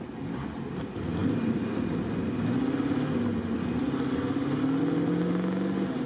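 Off-road vehicle engine revving hard under heavy load, its pitch rising and wavering, while it strains to pull a vehicle stuck fast in mud.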